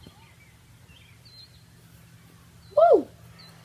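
A loud bird-like call that drops steeply in pitch, about three seconds in, with faint chirping of small birds underneath. Just before the end comes one sharp knock as the baseball bat's tip is set down on the concrete driveway.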